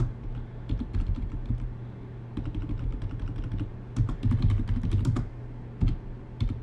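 Computer keyboard typing: quick runs of keystrokes separated by short pauses.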